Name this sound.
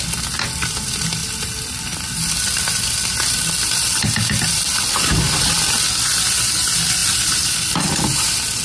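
frying fish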